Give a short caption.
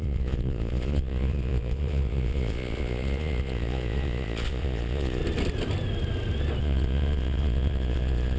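Honda Gold Wing motorcycle engine running at low road speed, its pitch shifting up and down with the throttle.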